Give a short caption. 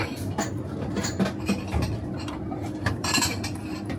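Stainless steel mixing bowl clinking and knocking against a steel counter as gloved hands knead minced raw beef in it. The clinks come at irregular moments over a steady low hum.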